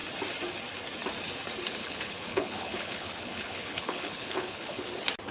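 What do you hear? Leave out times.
Chopped onions sizzling in olive oil in a pan over a very low flame, stirred with a wooden spatula that scrapes and taps against the pan now and then.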